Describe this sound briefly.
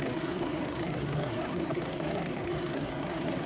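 Drill press running with a steady hum, its bit drilling a small oil hole through a chrome-plated steel shaft.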